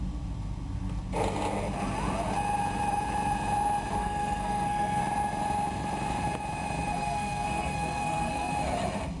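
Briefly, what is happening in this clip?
Stepper motors of a homemade CNC milling machine whining as its axes move. The whine comes in stretches with a changing pitch.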